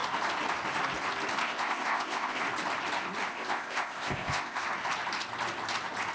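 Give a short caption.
Audience applauding steadily.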